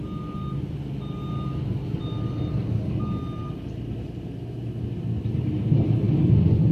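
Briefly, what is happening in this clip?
Compact track loader clearing snow.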